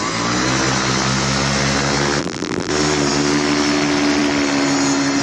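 Paramotor's engine and propeller throttling up for the take-off run: the pitch climbs quickly in the first second, then holds steady and rises slowly as the machine lifts off.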